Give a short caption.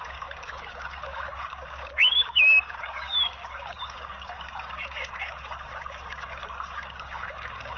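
Steady running water of a stream or waterfall, with several bursts of short, high chirping calls.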